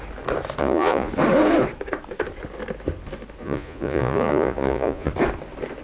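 Zipper of a fabric-covered hard-shell carrying case being pulled open along its edge, in two main rasping pulls, one a second in and one about halfway through, with light handling clicks between.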